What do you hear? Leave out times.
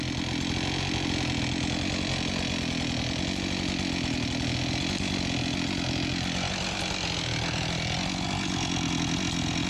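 Husqvarna 576 XP two-stroke chainsaw running steadily.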